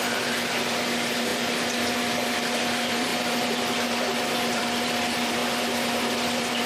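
A steady machine hum: a constant low tone with a fainter higher tone over a soft, even hiss, unchanging throughout.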